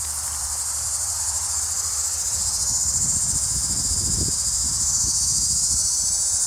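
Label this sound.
insect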